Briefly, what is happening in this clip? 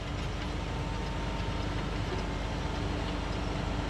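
Fendt tractor's engine running under load as it pulls a round baler along a hay windrow, growing steadily louder as it comes closer.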